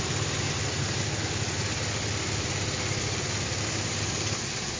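Several belt-driven embroidery sewing machines running together: a steady mechanical hum and whirr, its low hum easing slightly about four and a half seconds in.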